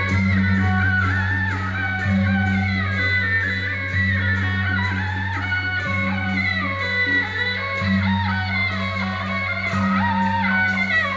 Jinghou St., Wenshan Dist., Taipei City - SoundMap20121128-3
Taipei City, Wenshan District, 集應廟停車場, 28 November 2012